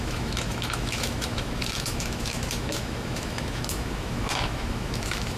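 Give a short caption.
Scattered small clicks and crinkles of plastic and paper packaging as a 3 mL syringe and a filter needle are unwrapped and handled.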